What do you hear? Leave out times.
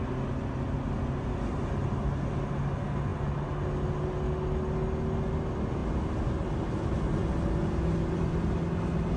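A car engine and road noise heard from inside a moving car at highway speed.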